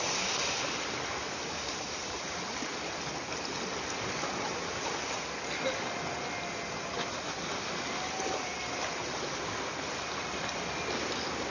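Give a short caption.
Small sea waves washing in and out over a pebble beach, a steady hiss that swells a few times as larger waves come in.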